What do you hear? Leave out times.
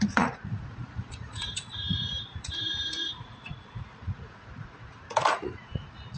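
Hand tools working on a cast-iron sewing machine: a screwdriver and spanner tightening the reverse-lever linkage screw.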